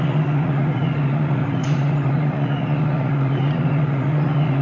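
Meat frying in oil in an aluminium pot over a steady low hum, with a faint chirp repeating about every half second and a single click about two seconds in.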